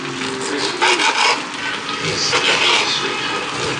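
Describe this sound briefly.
A serrated knife sawing through a link of beef kielbasa on a plastic cutting board, in three bursts of quick back-and-forth strokes.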